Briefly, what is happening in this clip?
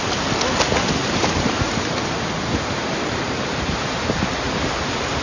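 Ocean surf breaking and washing up a sandy beach.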